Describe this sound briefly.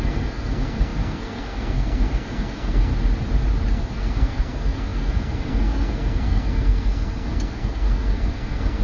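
A car heard from inside its cabin.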